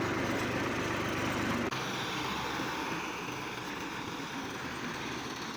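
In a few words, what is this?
tractor engine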